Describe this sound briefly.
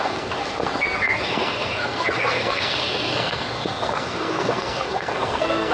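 Lakeside forest ambience: small birds chirping in short calls over a steady outdoor hiss.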